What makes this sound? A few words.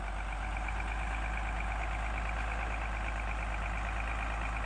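truck engine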